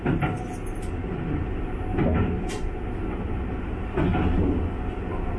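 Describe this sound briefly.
Kintetsu 21000-series Urban Liner electric train running, heard from inside the driver's cab.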